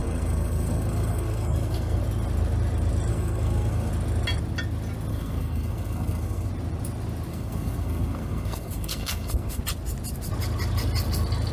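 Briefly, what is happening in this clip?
Steady low hum of a boat's engine idling.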